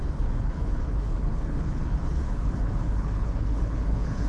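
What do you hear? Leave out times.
A car driving at a steady speed: a constant low rumble of engine and tyres on the road, with a faint steady whine and no changes.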